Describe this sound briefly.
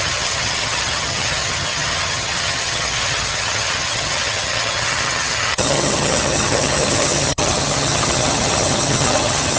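AGI VR12 grain vacuum running steadily, a continuous rushing hiss of air and shelled corn pulled through its hose.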